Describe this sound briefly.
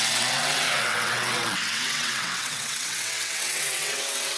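A mega mud truck's engine revving hard as it races through mud, its pitch climbing and dropping back again and again over a loud rushing noise.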